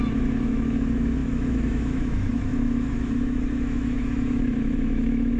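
Dirt bike engine running at a steady, even pace while the bike is ridden over beach sand, heard close from the moving bike.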